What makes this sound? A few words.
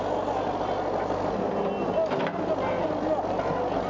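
backhoe loader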